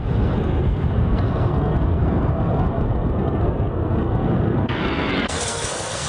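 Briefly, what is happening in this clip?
Jet airliner engines during landings, loud and steady.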